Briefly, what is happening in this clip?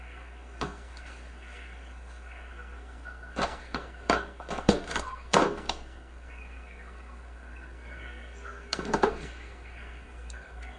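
Crisp snaps and rustles from leaves being pulled off Hoya vine cuttings by hand, over a steady low hum. The snaps come in short bunches.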